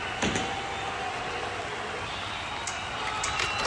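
Sharp knocks and clicks from toy monster trucks landing after a ramp launch: one about half a second in and several near the end, the last the loudest. Under them runs a steady whining drone.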